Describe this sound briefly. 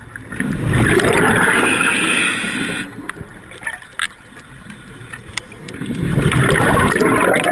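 Scuba diver breathing through a regulator underwater.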